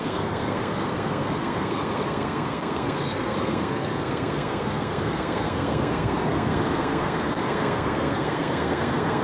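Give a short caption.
Steady distant city traffic hum heard from high above the rooftops.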